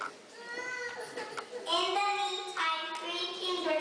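Young children singing, their voices held on long steady notes, with a short pause in the first second and louder singing from about two seconds in.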